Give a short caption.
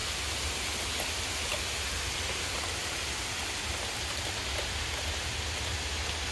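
Steady rain falling on trees, grass and pavement, an even hiss with faint scattered drop ticks over a low rumble.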